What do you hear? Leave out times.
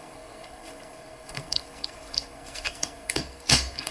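Small plastic clicks and taps of hand assembly as rubber-tyred plastic wheels are pressed onto the shafts of yellow plastic gearmotors on a robot car chassis.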